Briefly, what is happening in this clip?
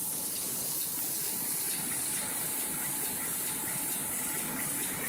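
KBA sheetfed offset printing press running in production: loud, steady machine noise with a strong hiss over it.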